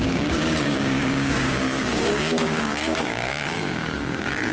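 Motocross dirt bike engines revving as they race around the track, their pitch rising and falling, with more than one bike running at once.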